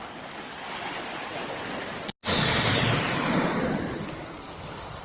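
Sea waves washing on a shore: a steady wash of surf, then after a sudden cut about halfway through, a louder wave breaking and running up the beach, fading as it draws back.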